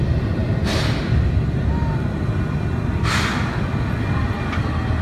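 Small steam switcher locomotive giving three short hisses of steam, about two seconds apart, over a steady low rumble while it turns on a turntable.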